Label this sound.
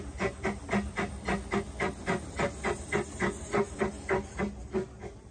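steam locomotive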